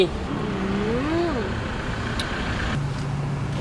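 A motor vehicle's engine running with a steady low hum that comes in about three seconds in, over a continuous outdoor traffic noise bed.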